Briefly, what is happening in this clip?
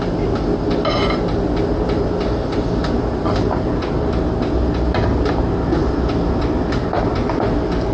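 Water simmering quietly in a frying pan while poached eggs are lifted out on a spoon.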